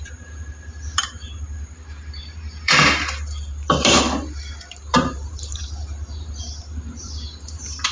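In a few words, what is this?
ladle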